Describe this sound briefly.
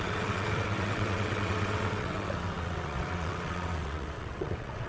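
Heavy diesel engines of a dump truck and a Komatsu D68E crawler dozer running, with scattered sharp knocks and clanks.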